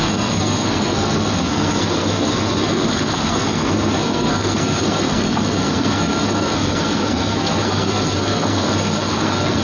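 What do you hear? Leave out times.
Hydromassage spa tub with ozone therapy running: its pump hums steadily while the jets churn and bubble the water.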